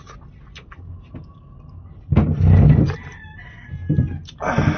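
A rooster crowing in the background, heard twice in the second half. A louder, deeper sound comes a little over two seconds in.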